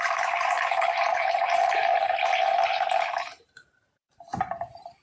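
Coffee being poured from a jebena, an Ethiopian clay coffee pot, into a small cup: a steady stream of liquid for about four seconds, then a short second pour about four and a half seconds in.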